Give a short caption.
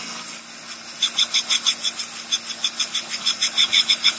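Bench belt sander running with a steady motor hum while a steel file is pressed flat on the abrasive belt, grinding the file's toothed face. The sound is a harsh, rapidly pulsing rasp.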